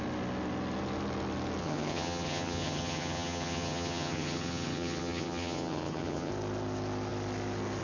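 Motorcycle engine running loud and close, held at steady revs, its pitch dipping and rising slightly a few times.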